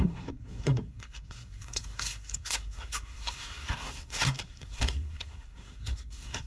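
Gear being handled and set down inside a small truck camper: a scatter of short knocks and clicks with rustling between them, over a steady low rumble.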